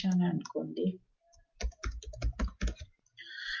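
Typing on a computer keyboard: a quick run of keystrokes lasting about a second, near the middle.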